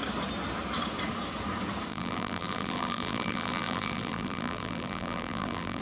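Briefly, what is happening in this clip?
Kobelco SK200 excavator working in a river: its diesel engine runs steadily under metallic squealing and clanking from the steel tracks and undercarriage.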